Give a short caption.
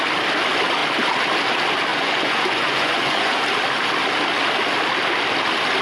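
Mountain creek running over rocks: a steady rush of water.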